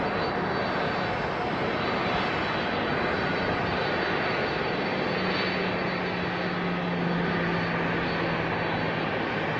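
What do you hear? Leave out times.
Boeing 767-300's two General Electric CF6-80C2 turbofans running as the airliner rolls on the runway.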